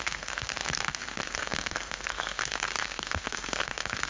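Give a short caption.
Rain falling steadily, many individual drops landing close by in sharp, irregular taps over a soft hiss of rainfall.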